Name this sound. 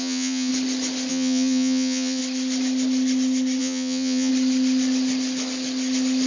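singing bowl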